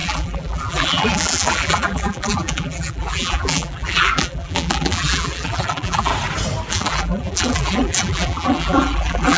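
Bamboo frog-fishing rods clattering and knocking on a concrete floor as they are pulled out of a plastic bag, with the bag rustling. Irregular sharp clicks and knocks.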